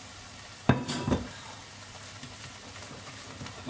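Stainless-steel stand-mixer bowl being lifted off its base and handled: a sharp metallic clunk about a second in, a second knock just after, and another clunk with a brief ring near the end.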